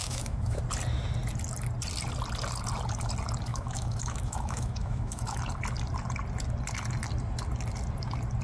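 Water poured in a thin stream from a glass pitcher into a rubber rock-tumbler barrel packed with plastic tumbling pellets and agates, trickling and splashing steadily over the media.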